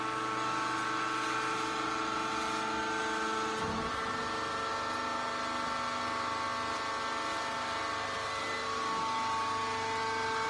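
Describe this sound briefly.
Wood-sawdust pallet hot press machine running with a steady hum of several tones.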